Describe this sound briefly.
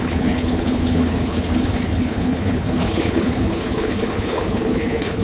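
Hundreds of silkworms chewing mulberry leaves on a rearing bed: a dense, steady crackling rustle with scattered small clicks. A steady low hum runs underneath.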